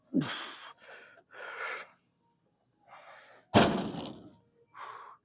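A man's strained grunts and hard exhales as he works through prone leg curls. About three and a half seconds in, the VR3 leg curl machine's weight stack comes down with a loud thud, followed by another short exhale.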